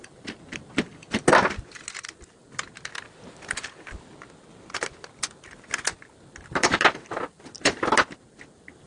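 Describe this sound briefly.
Irregular small clicks, taps and metallic clinks from a small screwdriver working the brass terminal screws of electrical sockets, with wire being handled, as blue neutral wire is connected from socket to socket.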